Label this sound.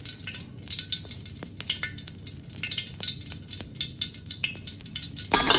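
wok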